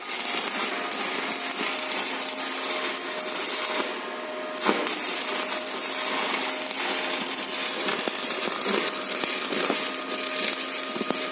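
Stick (MMA) welding arc from a Fubag IR-200 welding inverter, crackling and hissing steadily with a steady tone running underneath. The crackle sags for about a second around three and a half seconds in, then a sharp crack as it picks back up. It starts abruptly and cuts off abruptly near the end.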